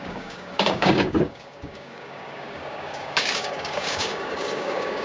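Bare feet stepping down wooden companionway steps, with a short run of knocks about a second in. A steady hiss starts a little past halfway.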